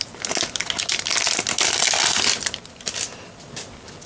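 Clear plastic wrap around a stack of trading cards in rigid plastic holders crinkling as hands pull it away: a quick run of crackles for about two and a half seconds, then a few faint ones near the end.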